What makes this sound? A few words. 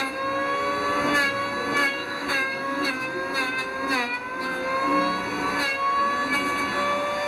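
power planer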